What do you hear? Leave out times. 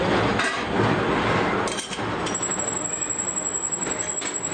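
Steady din of workshop machinery, with sharp metal clinks as steel sprocket blanks are stacked onto a mandrel.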